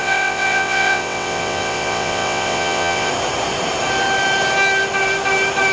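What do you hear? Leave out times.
CNC router's trim-router spindle running at speed with a steady high whine, cutting grooves into a hardwood board.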